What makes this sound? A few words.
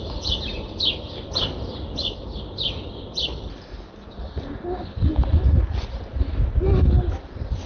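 bird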